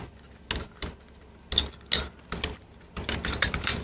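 Small plastic parts of a camera's viewfinder housing clicking and snapping as its clips are pried apart, in sharp irregular clicks that come thicker near the end.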